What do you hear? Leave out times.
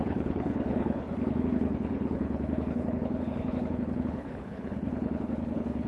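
Kawasaki Vulcan 900 cruiser's V-twin engine running under way.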